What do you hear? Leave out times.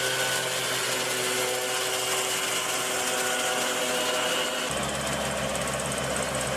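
Tractor engine running under load while driving a trailed forage chopper, with the whirr of the mower and chopper cutting and blowing the crop. The engine hum is steady but changes abruptly several times.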